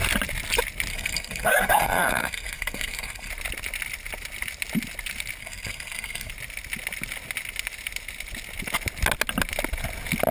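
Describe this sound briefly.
Underwater ambience heard through a camera's waterproof housing.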